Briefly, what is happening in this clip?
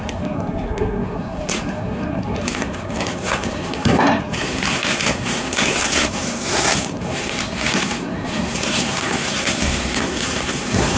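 Packaging and CD albums being handled: irregular crinkling and rustling, with scattered knocks and taps as the albums are moved about.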